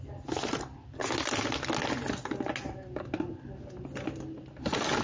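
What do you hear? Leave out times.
Thin plastic steam-in-bag food packets crinkling as they are handled, in several separate bursts of rustling.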